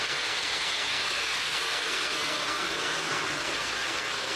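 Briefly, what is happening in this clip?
HO scale model trains running on the layout's track.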